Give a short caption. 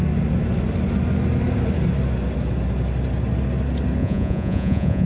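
Scania DC9 9-litre diesel engine and ZF Ecomat 5-speed automatic gearbox of a Scania N94UB OmniCity bus, heard from inside the passenger saloon as the bus drives along.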